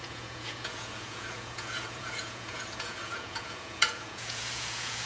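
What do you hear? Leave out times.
A spoon stirring a thick tomato sauce as it sizzles in the pan, over a faint low hum.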